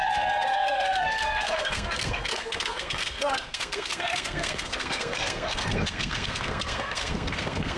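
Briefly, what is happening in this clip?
Runners' feet pounding on tarmac in a running pack under a steady rumble of movement noise, with indistinct voices throughout.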